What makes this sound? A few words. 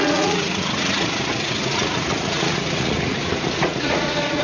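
commuter train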